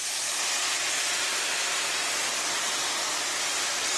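Chicken broth poured into a hot skillet of rice toasted in butter, hissing and sizzling loudly as the liquid hits the hot pan. It starts suddenly and stays steady.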